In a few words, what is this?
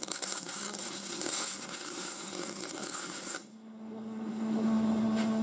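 welder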